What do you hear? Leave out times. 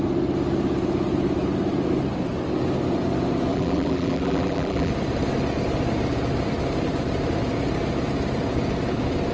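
Richpeace mixed chenille embroidery machine running and stitching.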